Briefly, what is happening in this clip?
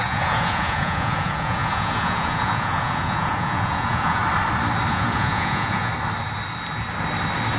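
Sikorsky S-64 Skycrane helicopter running close to the ground: a steady high turbine whine from its twin turboshaft engines over the chopping rumble of the main rotor.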